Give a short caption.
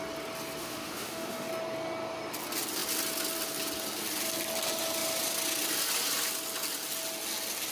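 Shark upright vacuum cleaner running over carpet: a steady motor whine over the rush of suction air, rising and falling as the head is pushed back and forth.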